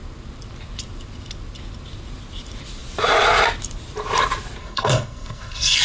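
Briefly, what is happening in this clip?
Gloved hands handling a plastic display case and a die-cast toy car.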